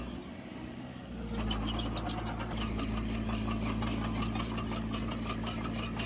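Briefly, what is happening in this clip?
The heavy diesel engine of an earthmoving machine runs steadily with a rattly note.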